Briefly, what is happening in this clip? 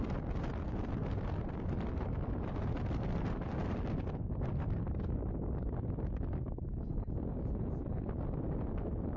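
Wind buffeting the microphone as a steady, dense rush.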